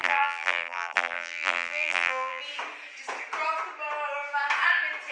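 A girl's voice singing with a quick, steady run of sharp hand claps, echoing in a small restroom.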